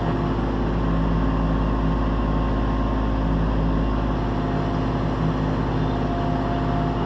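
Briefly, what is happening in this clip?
Kubota B2650 compact tractor's three-cylinder diesel engine running steadily as it drives the BH77 backhoe's hydraulics.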